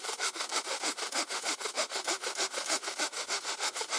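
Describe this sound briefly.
Wooden-framed bow saw cutting through a thin log resting on a stump.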